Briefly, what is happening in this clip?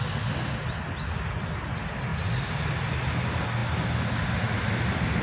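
Outdoor ambience: a steady low rumble.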